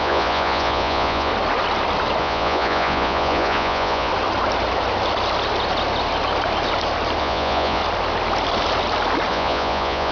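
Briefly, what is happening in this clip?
Mountain trout river flowing, a steady loud rush of water.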